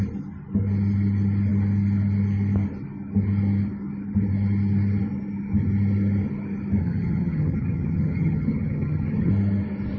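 Toshiba washing machine motor humming in on-and-off bursts of half a second to two seconds, on a spin test after its rat-chewed wiring was rejoined.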